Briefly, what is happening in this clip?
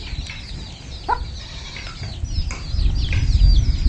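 A brood of chicks peeping constantly in short, high, falling chirps, with a hen giving a few lower clucks among them.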